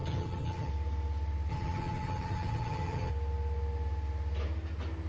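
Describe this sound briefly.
A hydraulic excavator runs with a steady low engine rumble and a steady high tone while it knocks down a concrete building.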